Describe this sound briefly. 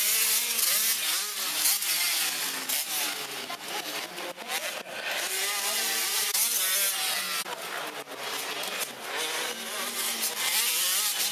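85 cc two-stroke motocross bikes racing, several engines revving up and down as riders pass and climb.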